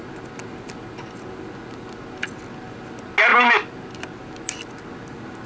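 Philco transistor radio's speaker giving a steady hiss with scattered faint clicks while the core of its IF transformer is pressed in, the transformer suspected of silver mica disease in its internal capacitor. A short, loud burst of voice breaks in about three seconds in.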